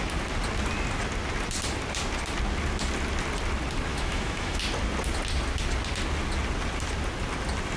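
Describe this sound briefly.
Wood fire crackling in a wood-burning stove, with irregular sharp pops, over a steady hiss of rain and a low rumble of wind.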